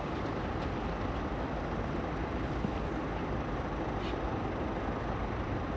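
Steady, even outdoor background noise with no distinct event.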